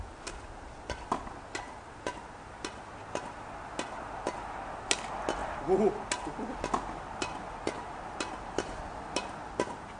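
Badminton rackets striking a shuttlecock in a continuous rally: sharp strikes, a little under two a second.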